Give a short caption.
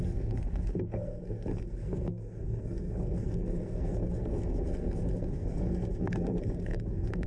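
Cyclocross bike riding over rough off-road ground: a heavy, steady rumble of wind and motion on the microphone, with frequent short rattles and knocks from the bike.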